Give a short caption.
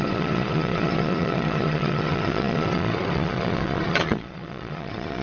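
Tractor engine running steadily under load, heard from inside the closed cab, with a faint steady whine over the low drone while it tows a snow roller.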